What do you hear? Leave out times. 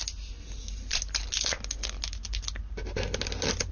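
Thin wrapping being torn and peeled off a small slim cosmetic item.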